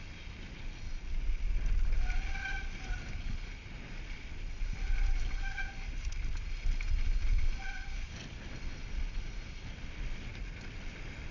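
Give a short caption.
Wind buffeting the camera microphone and knobby tyres rumbling on a mountain bike descending a dirt singletrack.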